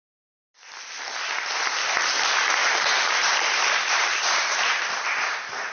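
Audience applauding: many hands clapping, coming in abruptly about half a second in and tapering off near the end.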